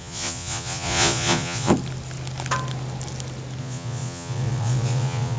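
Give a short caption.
Plastic bag crinkling and rustling in irregular bursts as a plastic-wrapped beef roast is cut open with a knife and handled. A steady low hum runs underneath.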